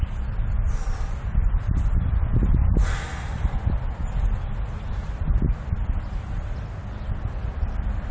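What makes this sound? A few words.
breathing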